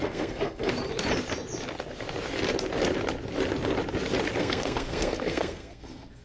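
Plastic shipping mailer bag crinkling and crackling as it is handled and opened, with many sharp crackles; it quietens about five and a half seconds in.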